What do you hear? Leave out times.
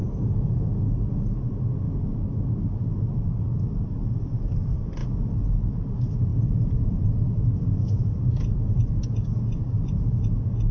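Car driving, heard from inside the cabin: a steady low rumble of engine and road noise, with a few faint clicks and two short runs of quick light ticking.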